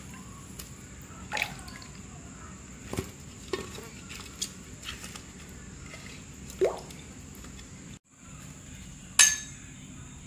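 Wet pumpkin pieces handled and set into a clay pot: scattered soft knocks and clinks with water dripping, the loudest a sharp knock near the end.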